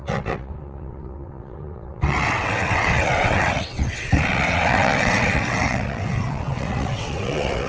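A propane torch and a dry Christmas tree catching fire: a steady rushing hiss starts suddenly about two seconds in and keeps going as the flames grow, with a brief dip around the middle.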